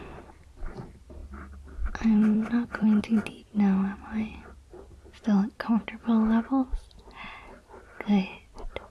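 A woman's soft voice, whispered and quietly voiced, in short phrases that come in two main runs through the middle, with shorter sounds near the start and end.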